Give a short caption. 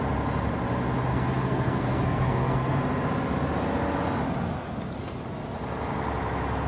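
A motor running steadily with a held hum and a faint high whine.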